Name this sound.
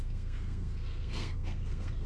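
car engine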